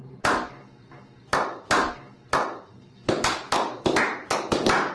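Slow clap: hand claps begin about a second apart and speed up toward the end as more hands join in, each clap trailing off briefly.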